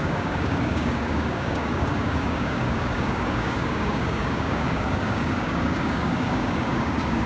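Steady city street noise: traffic running along a busy road, an even wash of sound with no single event standing out.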